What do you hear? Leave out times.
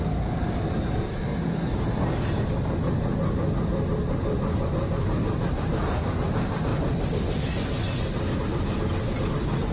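LNER Class A4 steam locomotive running on the line, heard from inside its cab: a steady, loud rumble and rattle of the moving engine on the rails.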